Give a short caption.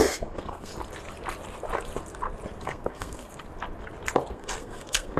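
Close-miked eating of saucy glazed pork: steady wet chewing and smacking clicks, with about five louder bites spread through.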